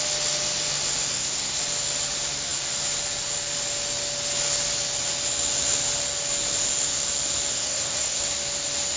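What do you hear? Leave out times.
Blade 130X micro RC helicopter hovering: a steady high motor whine over the hiss of the spinning rotor blades, with a constant lower tone underneath. Its tail rotor hub has just been re-trued on the tail shaft.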